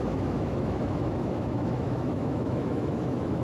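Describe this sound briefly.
Steady cabin noise of a Boeing 757-200 in flight: a broad, even rush of engine and airflow noise.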